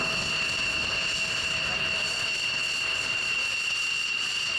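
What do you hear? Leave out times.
Aircraft engine running loudly with a steady high-pitched whine over a rushing noise.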